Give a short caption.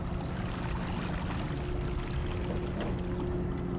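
Rowing shell gliding with its oars at rest.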